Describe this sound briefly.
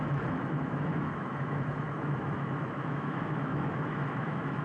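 A car driving steadily along a road, heard from inside the cabin.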